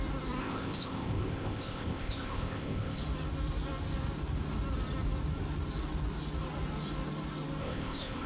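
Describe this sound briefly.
Carpathian honeybees buzzing steadily around an opened hive.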